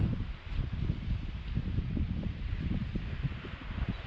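Wind buffeting the microphone: a loud, irregular, gusting rumble.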